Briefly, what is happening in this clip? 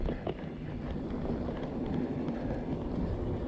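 Mountain bike rolling over an off-road trail.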